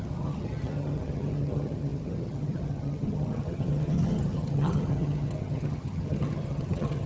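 Horse cantering on sand arena footing, a steady rhythm of dull hoofbeats, with louder thuds about three and a half to four and a half seconds in as it takes off over a show jump and lands.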